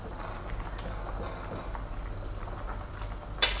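Pig trotters at a rolling boil with ginger in a pan, the water bubbling steadily with a light crackle; the trotters are boiled tender at the end of the first boil.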